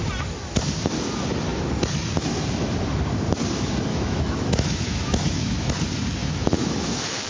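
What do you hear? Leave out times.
Chain-fused Excalibur canister shells firing from mortar tubes one after another.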